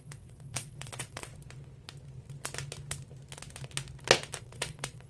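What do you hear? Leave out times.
Firewood burning in an agungi, a traditional Korean wood-fired firebox, crackling with frequent irregular sharp pops. A few pops are louder than the rest, and a low steady hum runs underneath.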